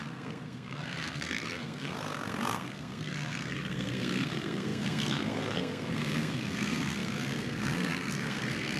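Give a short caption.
Racing quad bikes' engines revving hard as they run over the track's jumps, the note rising and falling with the throttle.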